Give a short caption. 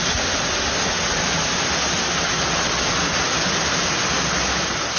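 Small waterfall splashing down over rock: a steady rush of falling water.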